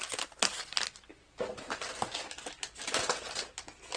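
Plastic soft-bait lure packages crinkling as they are handled, in two spells of dense crackling with a short pause about one and a half seconds in.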